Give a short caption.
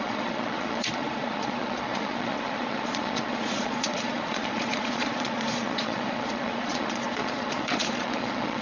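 A steady mechanical hum with one constant tone, like an appliance or fan running, with a dozen or so short sharp taps and clicks scattered through it.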